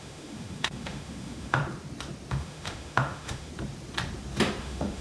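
About a dozen faint, irregular clicks and taps as fingers press and rub a microfiber cloth over a calculator's plastic screen protector, starting about half a second in.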